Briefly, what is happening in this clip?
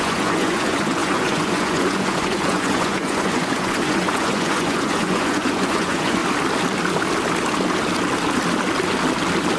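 Steady, unchanging running-water sound, loud and even throughout. It is the masking layer of a subliminal affirmation track.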